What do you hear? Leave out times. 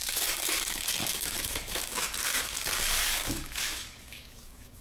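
Foil wrappers of Panini Mosaic football card packs being torn open and crinkled by hand, in repeated bursts.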